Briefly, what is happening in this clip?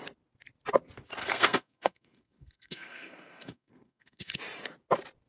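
Small clicks and scrapes from wires and plastic parts being handled during soldering.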